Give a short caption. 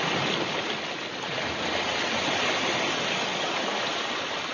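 Steady rushing road and tyre noise heard from inside a moving car, swelling and easing several times as the car speeds up, slows and passes traffic.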